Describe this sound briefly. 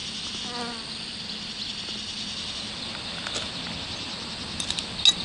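Steady high-pitched insect chorus.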